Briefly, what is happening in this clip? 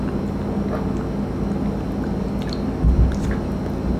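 Teddy Grahams, small crunchy honey graham crackers, being bitten and chewed, with small clicks as the crackers are picked off a china plate.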